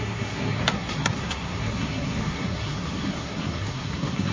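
Farm tractor engine running steadily while it pulls a small square baler working in a hayfield, with a few sharp clicks from the baler's mechanism about half a second in.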